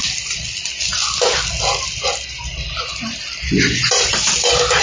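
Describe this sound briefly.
Chopped okra (ladies finger) sizzling in hot oil in a pan as it is stirred: a steady frying hiss with a few louder stirring strokes.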